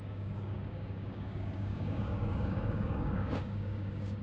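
Caravan air conditioner running with its compressor on: a steady hum under the rush of the fan, growing louder about two seconds in. Two short clicks near the end.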